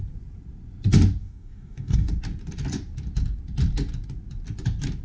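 Wooden cabinet door opened by its metal handle: one sharp knock about half a second in, the loudest sound, then a run of light clicks and knocks as the door is swung and handled.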